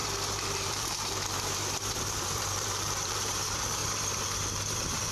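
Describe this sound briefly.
A tractor engine runs steadily while it drives a Welger small square baler picking up and baling hay.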